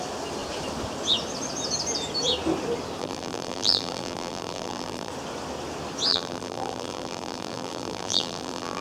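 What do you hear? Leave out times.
Garden birds calling: scattered short, high chirps with a few brief twittering runs, over a steady outdoor hiss.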